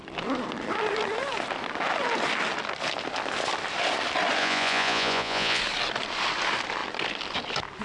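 A nylon snowboard bag being unzipped and opened, and the snowboard and its bindings handled inside it: rustling fabric with scrapes and small clicks, and two sharp clicks near the end.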